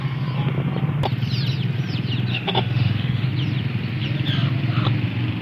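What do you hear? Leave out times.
Young aseel chickens peeping.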